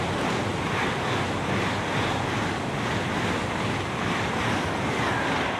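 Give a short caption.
Eurostar e320 (Siemens Velaro) electric high-speed train passing through at speed.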